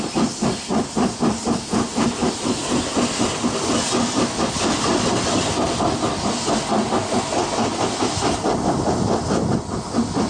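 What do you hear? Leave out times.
Heritage steam train running past another train.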